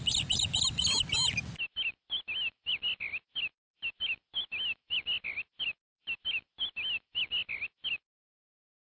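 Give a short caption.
Small birds chirping.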